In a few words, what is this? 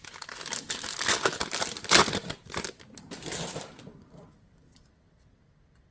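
card pack wrapper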